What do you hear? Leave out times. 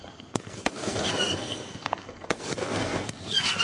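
25-shot consumer fireworks cake firing whistling tourbillions in quick succession. Many short high whistles dip and settle into a steady note, over a continuous run of bangs from the bursting breaks.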